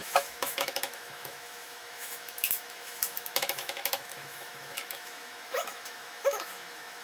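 Scattered light clicks and taps of hard plastic and a multi-bit screwdriver being handled on an upturned Roomba, as the screwdriver is tried on the side-brush screw.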